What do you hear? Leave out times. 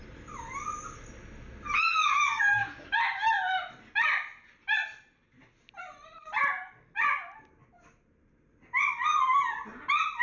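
Miniature schnauzers whining and yipping in excited anticipation of their food, in bouts of short high-pitched calls that slide down in pitch, with brief pauses between bouts.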